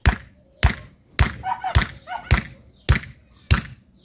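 A hammer striking a short wooden stake and driving it into garden soil: seven sharp, evenly paced blows, a little under two a second.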